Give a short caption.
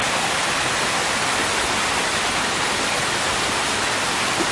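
Thin waterfall cascading down a mossy rock face into a shallow pool: a steady hiss of falling water.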